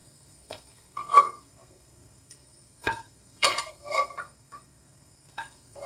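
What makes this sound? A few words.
spoon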